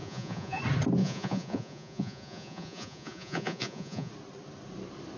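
Suzuki Swift 1.2L's brakes giving a brief low groan about half a second in as the car creeps forward. The noise comes only when braking slowly with the steering wheel turned, not with the wheels straight. A few sharp clicks follow about three and a half seconds in.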